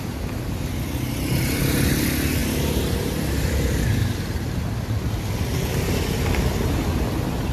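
Wheelchair rolling and jolting over a cobblestone street, a steady rattling rumble from the rough stones, with a motor scooter passing close at the start.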